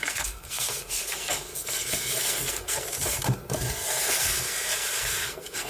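Sheets of scrapbook paper being handled and slid across a paper trimmer's base: rustling and rubbing with small taps. The rubbing is most even about three and a half seconds in and dies down near the end.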